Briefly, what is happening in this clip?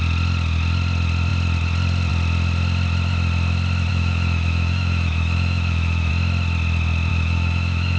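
Triumph Street Triple's 675 cc inline three-cylinder engine starting up.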